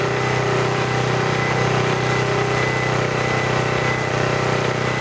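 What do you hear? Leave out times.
Briggs & Stratton model NP single-cylinder engine running steadily, driving a Farmaster 600-watt generator.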